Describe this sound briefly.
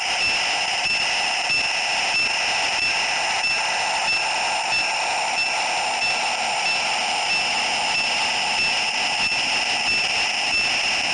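Model train running under an onboard camera: a loud, steady mechanical whine and rumble from the locomotive's motor, gearing and wheels on the rails.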